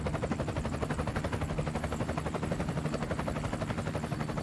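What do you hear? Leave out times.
Helicopter running steadily: a rapid chop from the rotor blades over a low, even drone, with a faint high whine.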